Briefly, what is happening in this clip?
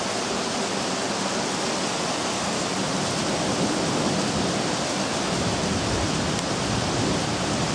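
Heavy rain pouring steadily in a thunderstorm, a constant hiss.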